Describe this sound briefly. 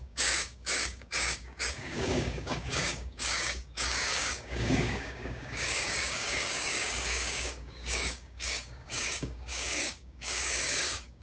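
Aerosol can of spray adhesive spraying in many short hissing bursts.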